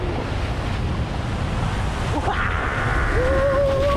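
Rush of water and wind from a Skurfer board carving across the water behind a cable tow, with spray and wind buffeting the action camera's microphone. Near the end a man gives one long shout that lasts about a second.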